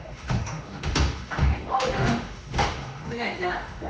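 About five dull thumps, some close together, over scattered voices and murmurs of a group of people.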